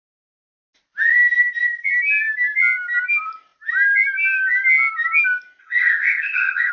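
A tune whistled in two-part harmony, starting about a second in and going in three short phrases.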